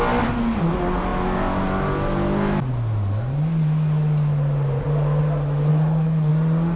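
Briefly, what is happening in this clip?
Honda Accord Euro race car's K24 2.4-litre four-cylinder engine driven hard on track, heard from inside the stripped cabin.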